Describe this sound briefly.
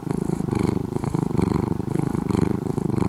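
Orange-and-white cat purring right against the microphone: a steady low rumble that pulses evenly with each breath in and out.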